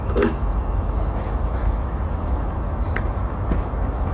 Friedhof Grunewald, Bornstedter Straße, Berlin, Germany - Grunewald cemetery - blackbird and watering can
Sunday midday atmosphere. Fine sunny weather. A blackbird sings and a man looking after the graves fills a plastic watering can. Trains pass.
15 June